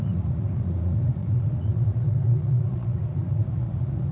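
Steady loud low rumble, engine-like, its pitch shifting slightly now and then, with a couple of faint short high chirps over it.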